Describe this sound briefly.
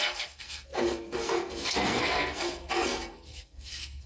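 Quick, repeated brushing and scraping strokes of a straw broom clearing ash and debris around a clay floor oven.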